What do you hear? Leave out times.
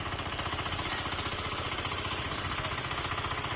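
A small engine running steadily nearby with a rapid, even chugging, at constant speed.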